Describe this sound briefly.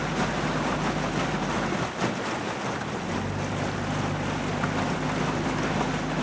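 Small boat's outboard motor running, its note shifting up and down a few times as the throttle changes, over a steady rushing noise of wind and water.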